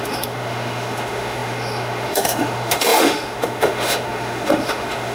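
Metal serving spoon clinking and scraping against a stainless-steel steam-table pan while scooping shawarma chicken: a few short knocks about halfway through, with one louder scrape among them, over a steady hum.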